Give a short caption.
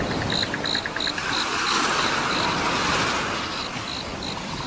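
Surf washing in and receding in slow swells, a few times over, with rows of short, high, repeated chirping calls over it.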